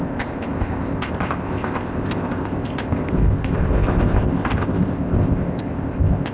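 Hydraulic excavator engine running under load while its demolition crusher bites into concrete blocks, with sharp cracks of breaking concrete. A louder stretch of crunching and falling rubble about halfway through.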